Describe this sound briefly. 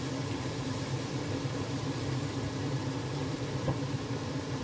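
Coated chicken pieces sizzling steadily as they fry in oil in a wok, with a steady low mechanical hum underneath.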